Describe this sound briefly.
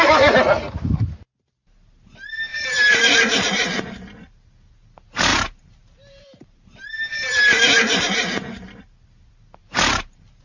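Horse neighing.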